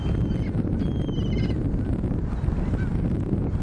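A steady low rumble of wind buffeting the microphone. Over it, in the first two seconds, a bird gives a few short high-pitched calls, the second one warbling.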